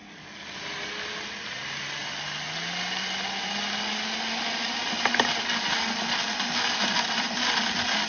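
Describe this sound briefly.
High-speed blender, a few short beeps as it is set.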